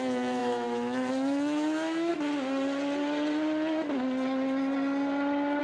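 Kawasaki ZX-14 drag bike's inline-four engine at full throttle down the drag strip. Its pitch climbs steadily in each gear and drops at two quick upshifts, about two and four seconds in.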